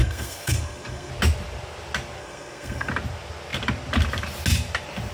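Handling noise: a scattered series of sharp clicks and knocks with low rumble as the camera is picked up and carried, one knock about three-quarters of the way through louder than the rest.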